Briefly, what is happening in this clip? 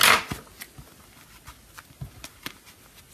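Hands handling fabric and tools: faint taps and ticks.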